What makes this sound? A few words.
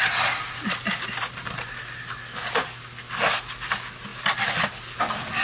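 hand tool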